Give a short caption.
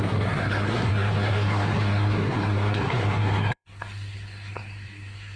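Volvo excavator's diesel engine running steadily as it works.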